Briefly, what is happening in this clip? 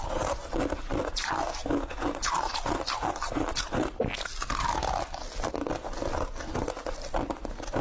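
Freezer frost being bitten and chewed: a dense, steady run of crisp crunches and crackles.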